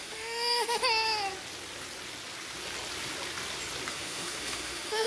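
A toddler's short whining cry, then the steady rush of running water in a swimming pool. A brief voice returns near the end.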